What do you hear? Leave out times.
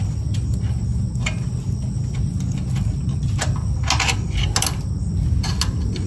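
Scattered light metal clicks and clinks as the mounting bolts and spacers are worked out of a pressure washer pump's flange.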